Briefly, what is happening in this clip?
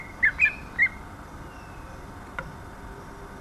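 Male green leafbird (cucak ijo) singing: three bursts of quick, sharply falling whistled notes with short pauses between them.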